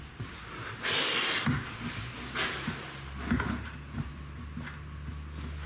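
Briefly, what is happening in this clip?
A wooden drill-press fence being shifted and clamped down: scattered knocks and clicks of wood and clamp knobs.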